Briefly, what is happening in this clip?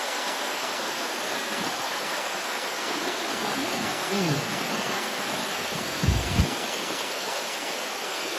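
Waterfall rushing steadily as a thin fall of water pours down a narrow rock chute.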